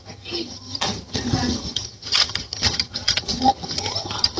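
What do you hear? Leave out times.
People talking in the background, broken by irregular sharp knocks and bangs throughout.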